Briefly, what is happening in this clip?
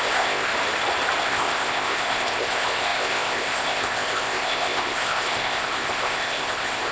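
Shallow river running over rocks.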